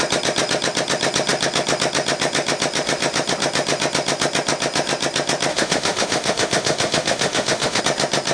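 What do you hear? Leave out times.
Air-over-hydraulic pump of a homemade broach press pumping with a rapid, even pulse, driving the ram down to push a keyway broach through a bead roller die blank.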